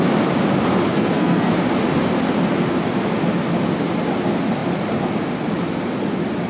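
Locomotive-hauled blue passenger coaches rolling past at low speed as the train departs, a steady rumble of wheels on rail that slowly fades as the last coach goes by.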